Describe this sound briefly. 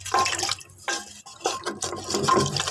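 Wooden spatula stirring chunks of beef rib and carrot in water in a metal pressure-cooker pot, sloshing the liquid and knocking against the pot. It comes in several bouts with short pauses between them.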